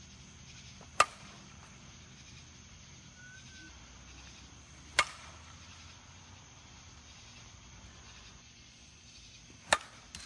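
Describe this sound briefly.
A two-piece carbon composite slowpitch softball bat (the 2020 ONYX Ignite) hitting pitched softballs.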